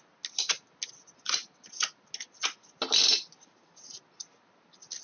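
Small paper flower petals being crumpled between the fingers: a run of short paper crackles, with one longer, louder crinkle a little past the middle.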